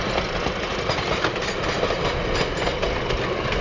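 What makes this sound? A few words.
diesel locomotive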